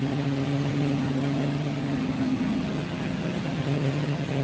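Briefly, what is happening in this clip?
Zero-turn riding mower engine running steadily while mowing grass, its pitch shifting slightly now and then as the mower moves and turns.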